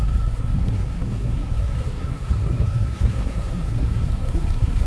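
Heavy rain beating on a car's roof and windshield, heard from inside the cabin, over a steady low rumble. A faint steady high-pitched whine runs throughout.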